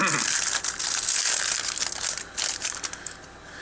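A Magic: The Gathering booster pack's foil wrapper crinkling as it is torn open by hand, fading out near the end. A brief throat clear at the start.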